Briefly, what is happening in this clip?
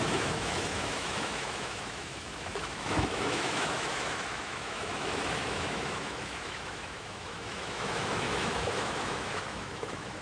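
Small ocean waves breaking and washing in over volcanic rocks on the shoreline.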